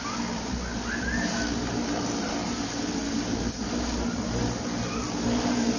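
High-pressure plunger-pump car washer running steadily: the electric motor and pump hum under the hiss of the water jet.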